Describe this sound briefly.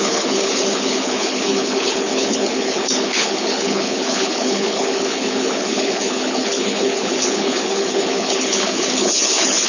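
Masala vadai (chana dal fritters) deep-frying in hot oil.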